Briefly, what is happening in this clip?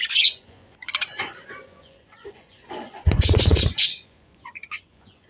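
Several budgerigars chirping and chattering in quick high bursts and clusters.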